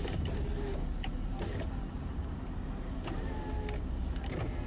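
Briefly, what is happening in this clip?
Steady low rumble of a car idling, heard from inside its cabin, with scattered light clicks.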